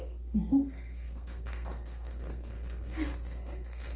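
Young puppies moving about on a fleece bed: soft rustling and faint scratchy ticks, with a brief low vocal sound about half a second in.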